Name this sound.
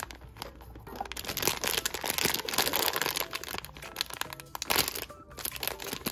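plastic bag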